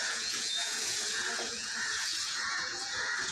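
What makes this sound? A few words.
birds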